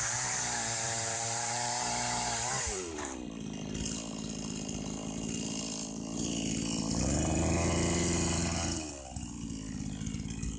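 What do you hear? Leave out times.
Two-stroke engine of a Meec string trimmer driving a converted Biltema chainsaw attachment through a log.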